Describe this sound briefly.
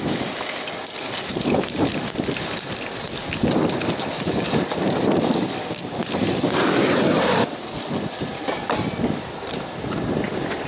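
Spray-paint work on a canvas.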